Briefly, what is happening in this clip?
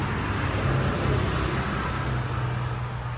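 A motor vehicle going past.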